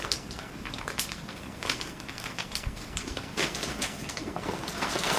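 Plastic packaging crinkling and rustling in the hands: an uneven run of light clicks and crackles as packs of soft-plastic fishing baits are handled and picked through.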